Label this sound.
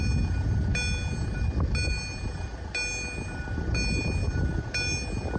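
crossing bell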